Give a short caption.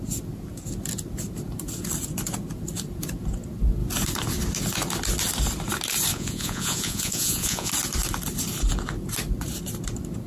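Origami paper being folded and creased by hand.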